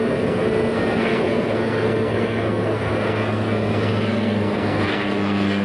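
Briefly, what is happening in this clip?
Airbus A320neo airliner's jet engines running at taxi power, a steady whine over a low hum.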